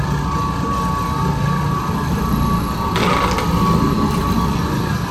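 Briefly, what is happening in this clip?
Oreck Orbiter orbital floor machine running steadily as its pad scrubs carpet during very-low-moisture cleaning.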